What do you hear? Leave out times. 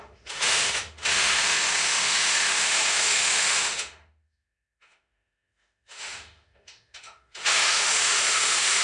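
Cordless impact wrench running nuts down onto the 7/16-inch bolts holding a spring mount to a truck frame: a few short blips.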